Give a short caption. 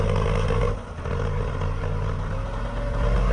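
Diesel engine of heavy earthmoving equipment running under load, its revs rising and falling several times, with some clatter.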